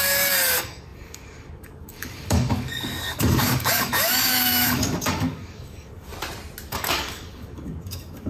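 Milwaukee cordless drill spinning out the quarter-inch screws that hold a gas furnace's burner manifold. The motor whines in two runs of about a second each, one at the start and one around four and a half seconds in, with sharp knocks and handling clatter between and after.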